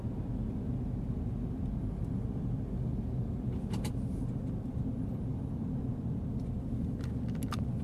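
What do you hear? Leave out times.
Steady low outdoor rumble of gusting wind mixed with road-traffic noise.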